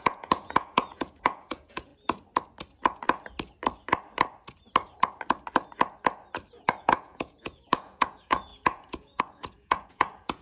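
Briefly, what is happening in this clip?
Wooden pestle pounding garlic and ginger in a carved wooden mortar.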